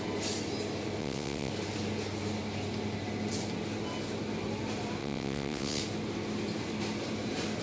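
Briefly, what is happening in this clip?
Steady low machine hum of refrigeration and ventilation equipment, a deep tone and a higher one held evenly throughout, with a few faint soft ticks.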